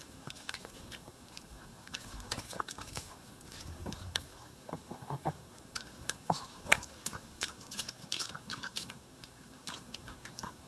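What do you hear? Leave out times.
A Pomeranian chewing and smacking a strawberry: faint, irregular wet clicks and crunches.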